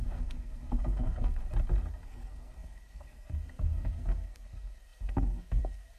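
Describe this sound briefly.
Muffled low rumbling and knocking picked up by a GoPro in its underwater housing: water surging around the camera and the housing shifting and bumping as it moves.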